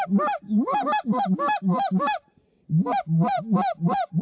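Goose call blown in rapid, loud honks and clucks imitating Canada geese, about four notes a second, each note jumping up in pitch. The notes come in two runs with a short break around the middle.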